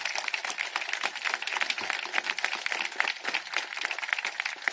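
Crowd applauding: many hands clapping steadily.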